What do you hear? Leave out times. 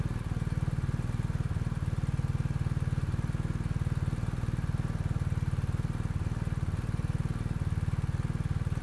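BMW R 1250 RT's 1254 cc boxer twin starting and settling straight into a steady idle, with a brief surge in level just after it catches.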